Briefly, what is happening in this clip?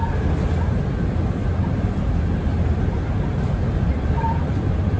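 Mercedes-Benz Citaro Facelift city bus on the move: a steady low engine and road rumble, with brief high squeaks scattered throughout.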